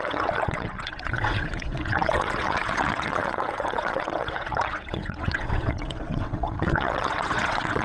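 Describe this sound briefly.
Water rushing and gurgling over an underwater camera below a moving kayak, heard through the waterproof housing. It starts faint and builds.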